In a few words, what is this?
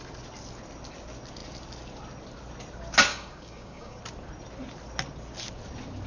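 tap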